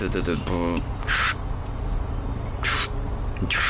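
A man's wordless, croaky vocal exclamation in the first second, followed by three short hissing sounds.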